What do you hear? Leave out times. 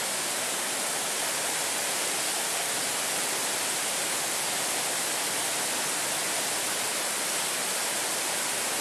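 Banks of water spray nozzles drenching a car body in a water-leak test booth, a steady hiss of spray and water drumming on the bodywork.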